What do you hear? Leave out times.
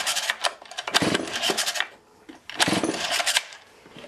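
Farmertec MS660 Stihl-clone chainsaw being pull-started: the recoil starter and the big two-stroke engine turning over in repeated pulls, with quieter gaps between them. The saw doesn't fire, which the owner takes for something wrong inside it.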